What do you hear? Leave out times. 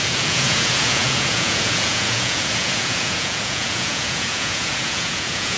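Heavy rain pouring in a windy storm, a steady hiss that swells and eases a few times with the gusts.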